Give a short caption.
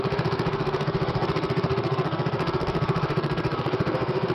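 Small boat's engine running steadily at cruising speed while under way, loud and unchanging throughout.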